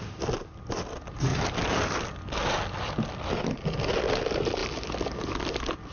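Thin clear plastic bag liner crinkling on and off as it is pushed down and folded over a metal ring by hand.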